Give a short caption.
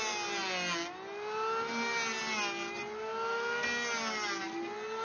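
Electric woodworking power tool motor running under load.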